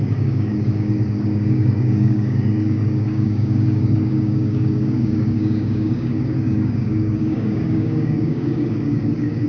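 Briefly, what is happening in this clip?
A group of people humming together on a long, steady 'mmm' at many different pitches that overlap into a drone, as in bhramari (humming bee breath) pranayama.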